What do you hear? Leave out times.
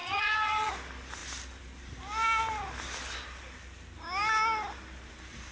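Domestic cat meowing repeatedly while being petted.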